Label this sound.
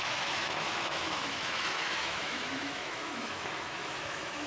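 frying vegetables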